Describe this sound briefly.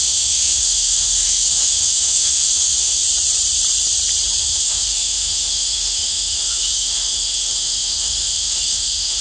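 Steady, high-pitched chorus of insects droning on without a break.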